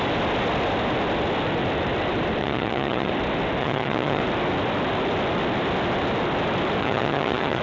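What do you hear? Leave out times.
Loud, steady rush of airflow over the microphone of a camera mounted on a glider in flight. Beneath it, a faint engine drone drifts slowly up and down in pitch.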